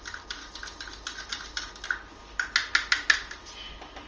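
Plastic syringe tip clicking and scraping against the sides of a small plastic medicine cup while stirring liquid medicine into water. A run of light clicks, a few a second, growing louder for a moment a little before the end.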